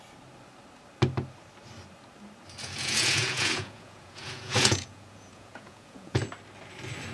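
Small plastic board-game pieces knocked and scattered across a game board: three sharp knocks, with stretches of rattling between them.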